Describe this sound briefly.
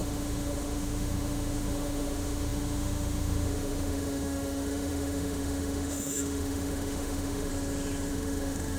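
Forklift running with a steady pitched drone over a low rumble while the forks are raised.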